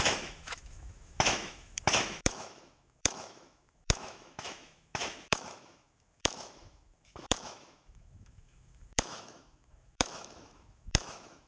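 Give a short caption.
Semi-automatic pistol fired repeatedly close to the microphone.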